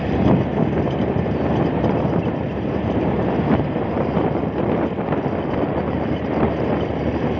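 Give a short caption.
Wind rushing over the microphone of a moving motorcycle, mixed with its engine and road noise.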